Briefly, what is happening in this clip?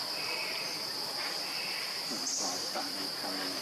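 A steady, high-pitched insect drone of crickets or cicadas, with scattered light rustles and clicks in dry leaf litter and a few faint short chirps.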